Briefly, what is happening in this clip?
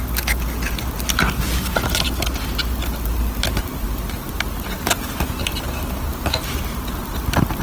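Small irregular clicks, taps and scrapes of fingers handling a plastic model building and working thin wire downpipes through holes in its walls.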